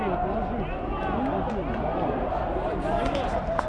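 Several men's voices talking over one another, with a single sharp click near the end.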